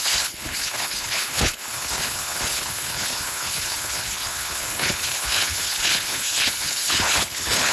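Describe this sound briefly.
Fiber laser cutting head cutting sheet steel.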